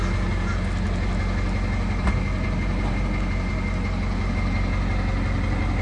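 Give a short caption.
A vehicle engine idling steadily, with a few sharp knocks.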